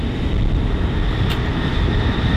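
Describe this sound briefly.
Kinze-repowered John Deere 8970 four-wheel-drive tractor's diesel engine working under load as it pulls a moldboard plow through the soil.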